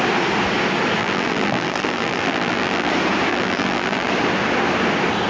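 Steady, even hiss-like background noise, with a single short click about one and a half seconds in.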